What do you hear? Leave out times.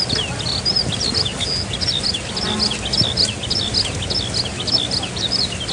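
Many small birds chirping continuously in rapid, overlapping calls, over a steady low rumble of distant jet engines from a Boeing 737-800 taxiing at idle.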